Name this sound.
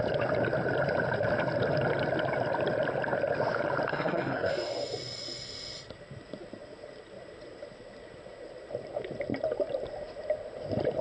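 air bubbles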